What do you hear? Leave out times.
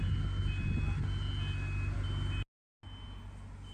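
Diesel engine of a site dumper at track works running steadily, with a repeating warning beeper that alternates between two pitches.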